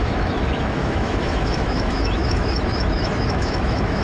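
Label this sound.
outdoor ambience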